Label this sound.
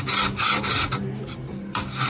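hand file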